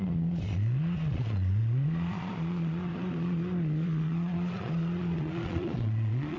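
Race buggy's engine revving hard under full throttle on a steep dirt climb. Its pitch dips sharply and recovers about three times as the throttle is lifted and reapplied.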